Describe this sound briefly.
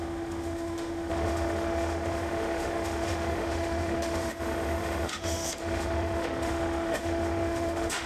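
Aluminium die-casting machine running with a steady hum and low rumble.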